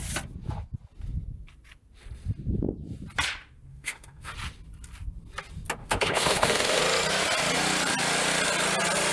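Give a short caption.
Irregular hand rubbing and scraping strokes on a surface, typical of scrubbing or scraping during vehicle detailing.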